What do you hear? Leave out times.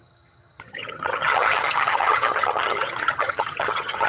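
A hand swishing and splashing through a bowl of soapy water, washing a small toy.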